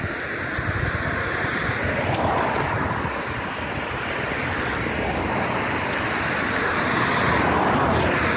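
Cars driving past on the road, their tyre and engine noise swelling and fading away: one pass about two and a half seconds in and a louder one near the end.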